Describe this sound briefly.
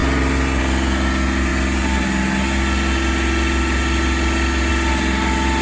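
Kubota B26 tractor's three-cylinder diesel engine running steadily, its note shifting slightly a few times as the backhoe hydraulics are worked.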